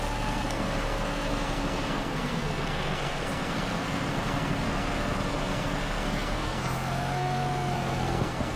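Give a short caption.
John Deere 5055E tractor's diesel engine running under load, its pitch rising and falling repeatedly as the grapple bucket pushes over a hung-up tree, with several sharp wood cracks as the tree breaks and comes down.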